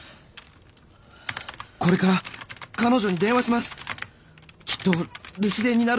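Computer keyboard typing: quick irregular key clicks, mostly in the first two seconds, with a person's voice speaking short phrases in the second half.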